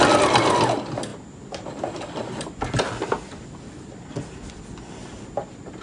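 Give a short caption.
Singer Modern Quilter electric sewing machine stitching a seam.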